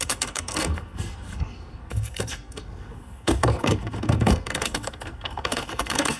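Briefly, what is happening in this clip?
Hard plastic clicks and knocks as a Shark Navigator Lift-Away upright vacuum is put back together.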